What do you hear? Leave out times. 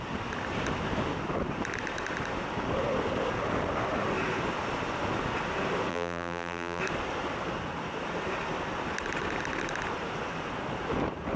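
Four-wheel drive driving over soft beach sand: a steady mix of engine and tyre noise, with scattered light clicks and rattles.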